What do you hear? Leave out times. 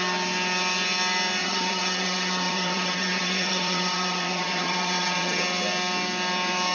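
Radio-controlled model helicopter in flight: a steady whine from its motor and rotor, holding one pitch.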